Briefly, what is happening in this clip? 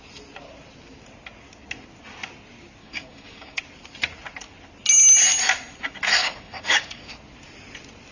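Hand tools working on an HB23 electric scooter's metal stem and folding joint: an Allen key and a screwdriver clicking and clinking against the parts.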